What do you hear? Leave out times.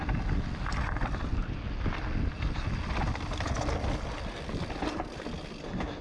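Mountain bike ridden fast down a dirt trail: wind buffeting the camera's microphone and tyres rolling over the dirt, with scattered knocks and rattles from the bike over rough ground.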